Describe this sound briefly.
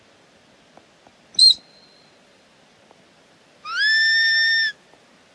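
A sheepdog handler's whistle commands to a working dog: four separate blasts.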